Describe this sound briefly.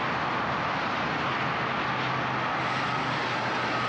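Steady traffic noise from vehicles on the freeway lanes beside the road, heard from a bicycle riding along the concrete frontage road.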